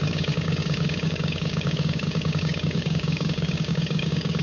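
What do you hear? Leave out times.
Boat engine idling: a steady low hum with a fast, even pulse.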